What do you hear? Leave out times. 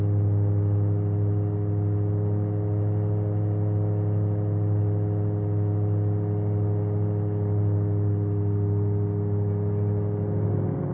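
Gyroplane engine running with a steady drone from inside the cabin as the aircraft rolls along the runway.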